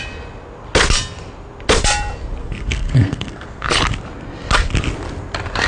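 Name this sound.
airsoft pistol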